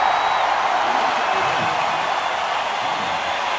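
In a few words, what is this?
noise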